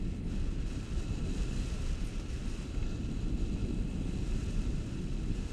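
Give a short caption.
Wind rushing over the microphone of an action camera carried through the air on a paraglider, a loud, steady, low rumbling buffet.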